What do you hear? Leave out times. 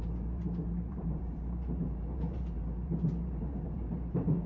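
Interior of a Nuriro passenger train running at speed: a steady low rumble of wheels on the track with a droning hum, and scattered clicks and knocks from the rails.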